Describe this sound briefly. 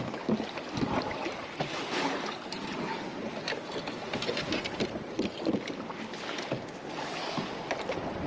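Water splashing and lapping against a NuCanoe Frontier 12 kayak as a double-bladed paddle dips in at irregular intervals. Wind buffets the microphone.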